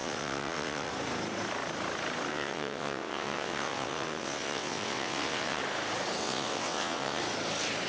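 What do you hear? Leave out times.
Airbus H135 helicopter's twin turbine engines and main rotor running steadily.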